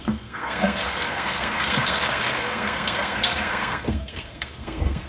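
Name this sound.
water tap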